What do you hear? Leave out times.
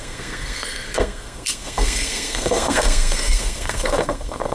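Hands picking up and turning over a taped, plastic-wrapped cardboard case.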